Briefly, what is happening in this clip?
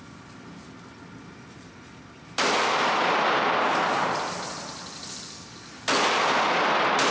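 Semi-automatic pistol shots in an indoor shooting range.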